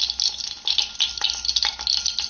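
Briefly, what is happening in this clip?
Water heating in a glass beaker on wire gauze over an alcohol lamp.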